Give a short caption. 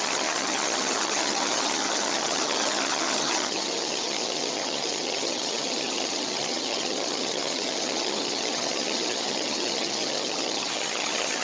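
Rocky mountain stream rushing over boulders and small rapids.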